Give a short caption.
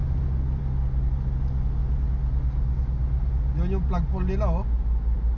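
Car engine and road noise heard from inside the cabin: a steady low rumble.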